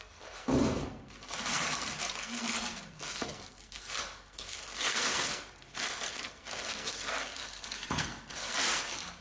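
Clear plastic wrapping crinkling and rustling in irregular bursts as a wrapped juicer part is handled, with a thump about half a second in.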